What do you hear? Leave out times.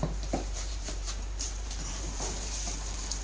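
Cardboard box being handled and its flaps opened.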